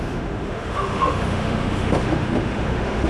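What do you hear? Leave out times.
Steady low hum of an idling vehicle engine in street ambience.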